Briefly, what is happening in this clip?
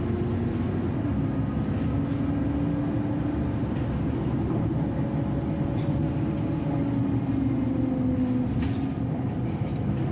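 Optare Versa bus heard from inside the saloon while driving: a steady engine and road rumble with a whining tone that climbs and drops several times as the bus speeds up and slows.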